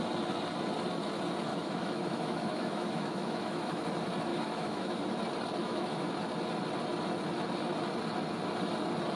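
Steady whirring of a running power-tool motor, a continuous even mechanical noise with a low hum that starts abruptly.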